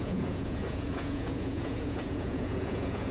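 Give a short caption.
A moving railcar heard from inside: a steady engine drone with the run of wheels on the rails and faint clicks over rail joints.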